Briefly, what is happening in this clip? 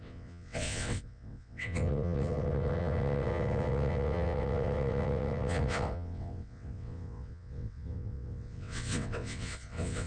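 Frigidaire countertop microwave oven: a few clicks and knocks as it is shut and started.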